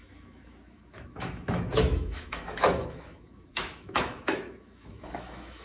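An interior door being handled: a run of clicks and knocks, with a couple of heavier thumps about one and a half to two and a half seconds in.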